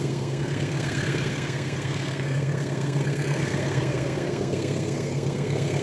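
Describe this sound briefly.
Diesel engine of a train running steadily close by, a low drone that swells and eases slightly.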